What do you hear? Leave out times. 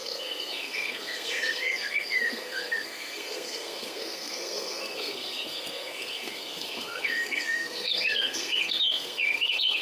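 Birds chirping and twittering over a steady, high insect trill like crickets.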